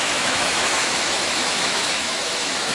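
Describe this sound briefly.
Steady rushing noise of heavy rain and floodwater flowing through a street.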